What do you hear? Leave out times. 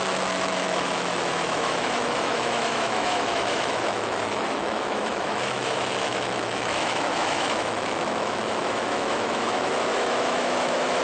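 1953 Porsche special's engine running hard at racing speed, heard from inside the car over loud wind rush, its pitch falling as the car slows for corners and climbing again under acceleration.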